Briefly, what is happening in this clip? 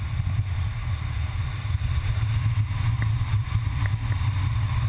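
Wind rushing over an action camera's microphone during a tandem parachute descent under an open canopy: a steady, loud, low rumble of buffeting air.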